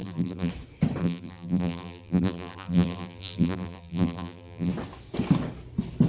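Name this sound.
footsteps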